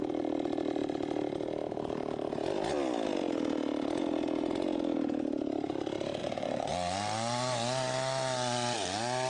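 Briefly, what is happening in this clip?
Stihl two-stroke chainsaw at full throttle cutting into a coconut palm trunk, its engine pitch wavering under the load.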